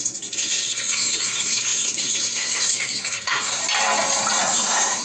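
Cooking oil ladled into a large aluminium pot and stirred with a steel ladle: a steady hiss that grows louder about three seconds in.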